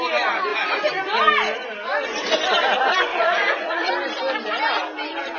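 Several people talking over one another at once: indistinct group chatter.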